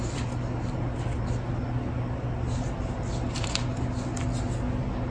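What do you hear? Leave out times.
Small scrapes and ticks of cake-decorating tools handling buttercream.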